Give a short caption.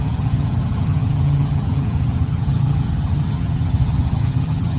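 A vehicle engine idling steadily, with a loud, even low rumble.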